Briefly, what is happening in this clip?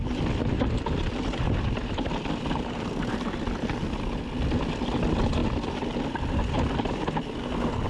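Mountain bike riding at speed: knobby tyres rolling over a dirt and gravel trail, with wind rushing over the camera microphone.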